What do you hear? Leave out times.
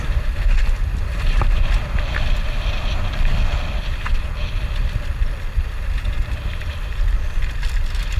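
Wind rushing over a chest-mounted GoPro's microphone and the tyres of a Norco Shore 2 mountain bike rolling fast over a dirt trail: a steady low rumble and hiss with scattered sharp knocks.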